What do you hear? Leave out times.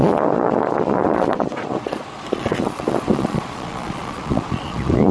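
Two Labrador retrievers, one black and one yellow, wrestling over a rubber ball, with play growls and the scuffle of paws on dry leaves and grass.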